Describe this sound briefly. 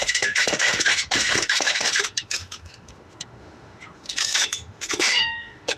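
Metal drywall tools scraping and clinking on concrete while being cleaned.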